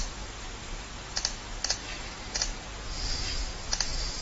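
Computer mouse button clicking about five times, each click a quick press and release, faint; a soft hiss rises and fades between the last clicks.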